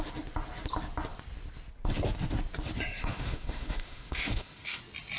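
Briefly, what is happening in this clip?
Pencil writing and scratching on paper in quick strokes.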